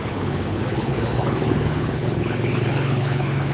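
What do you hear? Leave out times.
Busy outdoor street ambience.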